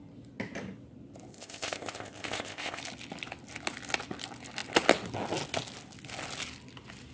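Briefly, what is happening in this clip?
Plastic shrink wrap being torn and pulled off a cardboard box, crinkling.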